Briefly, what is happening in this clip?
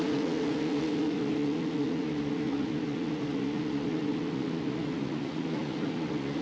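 Steady hum of building air conditioning, with two steady tones running through it.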